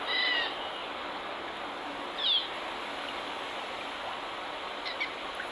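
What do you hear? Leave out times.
Nature-ambience soundtrack of a phone benchmark's 3D forest scene: a steady rushing background.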